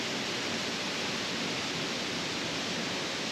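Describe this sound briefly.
The Oropendola Waterfall, an 82-foot fall, pouring into its pool: a loud, steady, even rush of falling water with no breaks.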